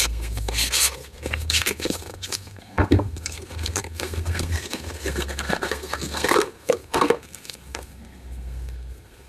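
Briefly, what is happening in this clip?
A knife slitting the seals of small cardboard speed-cube boxes and the boxes being torn open. Irregular sharp scrapes, rips and clicks come and go.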